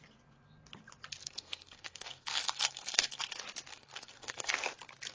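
Crinkling and crackling of a foil trading-card pack wrapper being handled by hand. It is faint at first and starts about half a second in, then becomes a dense, louder crackle from about two and a half seconds in.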